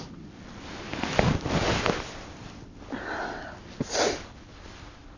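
Golf driver swung at a teed ball: a short sharp click of the strike about three and a half seconds in, followed by a brief rushing swish. Before it come quieter swishes and knocks.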